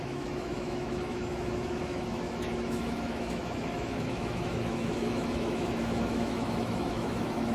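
An Amtrak train's Amfleet coaches moving slowly along the platform: a steady rumble with a low hum from the cars, one hum tone dropping out about two and a half seconds in while a lower one carries on, the whole growing slightly louder.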